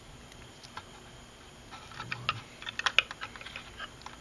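Small plastic clicks and rattles of three-pin ESC connector leads being handled and plugged onto a KK flight-controller board. A sharp click comes at the start and another about a second in, then a quick run of clicks from about two to three and a half seconds in.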